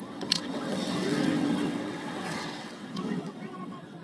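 Voices in the background, with a passing motor vehicle that swells about a second in and fades before the end; two sharp knocks right at the start.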